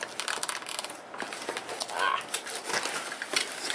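Plastic toy packaging being handled and pulled at by hand: irregular crinkling, rustling and sharp clicks as a toy is worked free of its taped-on fastenings.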